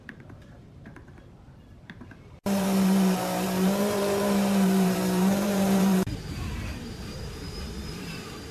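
A handheld electric micro-motor rotary carving tool runs steadily for about three and a half seconds with a loud, even hum. It starts and stops abruptly, between quieter stretches of a few light clicks of hand tools on wood.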